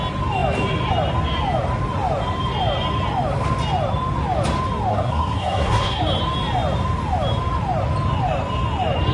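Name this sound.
siren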